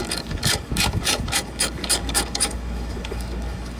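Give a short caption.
Socket ratchet clicking as a 10 mm bolt is worked loose.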